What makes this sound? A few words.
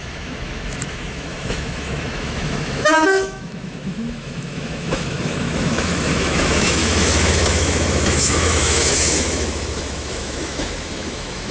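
diesel multiple unit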